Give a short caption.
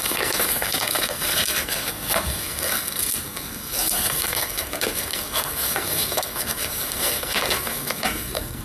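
Cardboard phone box and its paper and plastic inserts being handled and unpacked.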